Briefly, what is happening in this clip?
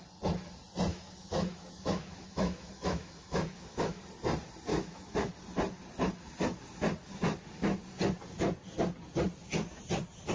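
Steam-locomotive chuffing from the sound-fitted model of a Midland 4F 0-6-0, pulling away with its goods train.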